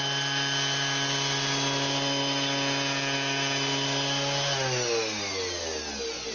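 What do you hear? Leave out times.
Electric random-orbit sander running at a steady whine.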